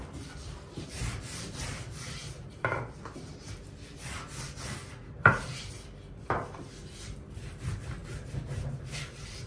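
Long thin wooden rolling pin (oklava) rolling yufka dough wound around it back and forth over a floured silicone mat, a soft steady rubbing. A few sharp knocks come through, the loudest about five seconds in.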